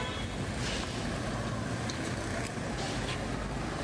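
Loud, steady outdoor rumble of road traffic, heaviest at low pitch, with wind on the microphone.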